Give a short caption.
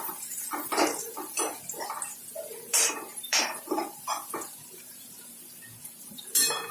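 Metal spoon scraping and clinking against a metal pan while stirring sliced onions, in irregular strokes with a few sharper clinks.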